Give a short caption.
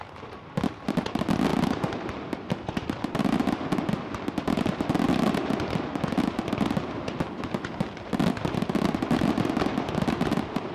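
Fireworks display: a few separate shell bursts.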